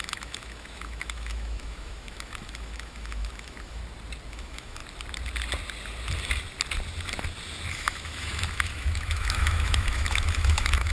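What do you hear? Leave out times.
Skis sliding and scraping over heavy wet snow, with irregular sharp crackles and clicks, over a low wind rumble on the microphone.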